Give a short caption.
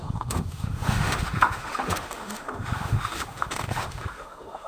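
Sea water sloshing and lapping against a small outrigger boat's hull, with wind rumble on the microphone and scattered light clicks and knocks from fishing line and hooks being handled.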